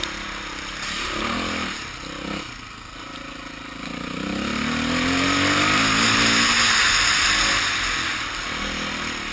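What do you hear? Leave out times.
Dirt bike engine revving up and down while riding, rising in pitch through several pulls and dropping back between them.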